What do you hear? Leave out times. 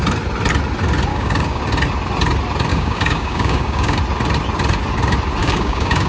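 Sonalika 47 tractor's diesel engine running steadily under load while towing another tractor.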